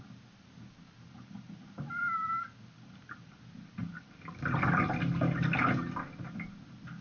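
A wet cat meows once, briefly, about two seconds in. Then comes a louder, longer rustle of a towel as the cat is wrapped and lifted out of the bathtub.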